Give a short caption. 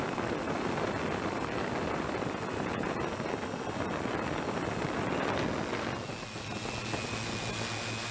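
A multirotor drone's electric motors and propellers heard from the onboard camera in flight: a steady, loud rushing whir with a thin high whine that wavers in pitch a few times.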